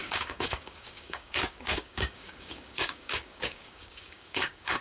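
Oracle card deck being shuffled by hand: a string of quick, irregular snaps of cards against each other.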